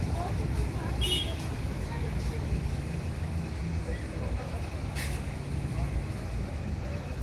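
Street traffic on a rain-wet road: a steady low rumble of vehicle engines. A short high squeal comes about half a second in, and a brief hiss around four and a half seconds in.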